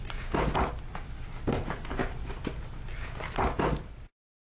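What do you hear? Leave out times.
Paper and book pages rustling and crinkling as a creature made of books shifts its flaps.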